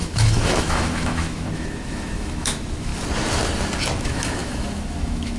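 Handling and movement noise: a low rumble with a few sharp clicks and knocks, the clearest about two and a half seconds in.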